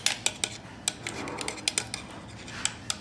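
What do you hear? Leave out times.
A metal spoon clinking and scraping against a metal ring mould as diced avocado is packed into it, in a run of irregular sharp clicks.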